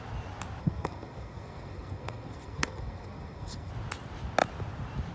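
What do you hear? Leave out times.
Pickleball rally.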